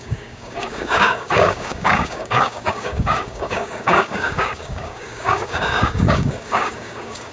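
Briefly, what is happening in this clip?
A dog panting in irregular short bursts while it plays tug with a toy held in its mouth.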